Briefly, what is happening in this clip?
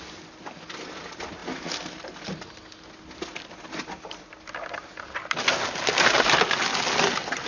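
Plastic bags and packaged vegetables rustling and crinkling as produce is handled and sorted, in irregular bursts of handling, with indistinct murmured voices.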